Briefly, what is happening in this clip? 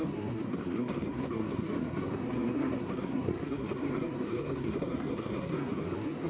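Maxxi Bimo 102 rice combine harvester's engine running steadily, with the machinery turning continuously.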